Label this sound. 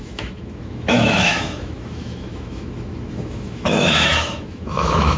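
breathing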